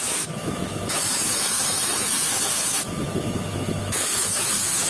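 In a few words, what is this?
lapidary grinder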